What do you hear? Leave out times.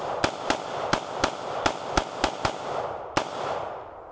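An 11.5-inch 5.56 AR pistol firing.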